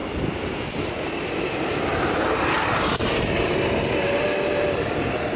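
A motor vehicle passing by, its noise building to a peak about three seconds in and then fading, over a steady rumble of wind on the microphone from riding a bicycle.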